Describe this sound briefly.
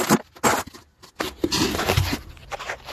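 Folded paper instruction sheets being unfolded and smoothed flat, rustling and crinkling in short, irregular bursts.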